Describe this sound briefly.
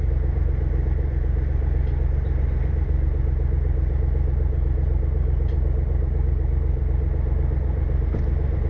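Alfa Romeo Giulia Quadrifoglio's twin-turbo V6 idling steadily at the exhaust.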